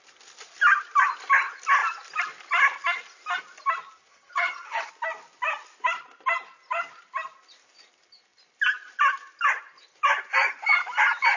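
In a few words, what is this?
dog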